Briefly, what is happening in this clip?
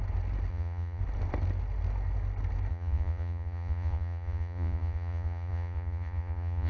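Steady low rumble of wind and road vibration from a bicycle ride on wet pavement, picked up through a handlebar-mounted action camera. Frequent small knocks and rattles from bumps in the road run through it.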